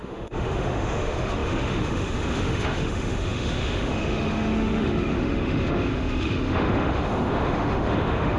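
Motorcycle ride: wind rushing over the on-board microphone over the running engine and tyre noise. A steady higher tone joins for nearly three seconds around the middle.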